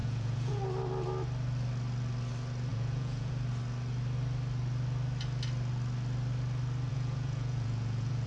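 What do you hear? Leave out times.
A steady low mechanical hum of running machinery, with a few light metallic clicks as steel hydraulic hard lines are handled and fitted on a front loader.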